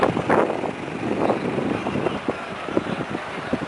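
Road traffic with a truck driving past, mixed with the noise of a crowd gathered outdoors.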